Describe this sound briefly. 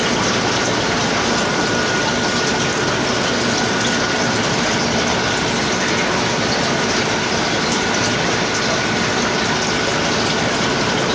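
Aquarium filter and water circulation running: a steady rush of moving water with a faint steady hum from the pump.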